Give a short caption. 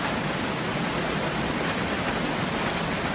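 Steady rainfall, an even hiss of drops falling on surfaces.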